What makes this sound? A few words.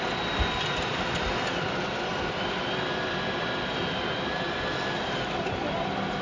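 machinery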